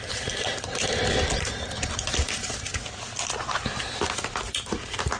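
Plastic binder sleeves and pages crinkling and rustling as they are handled and moved, with scattered light clicks.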